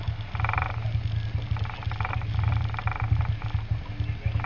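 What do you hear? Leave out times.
Small skiff on the water.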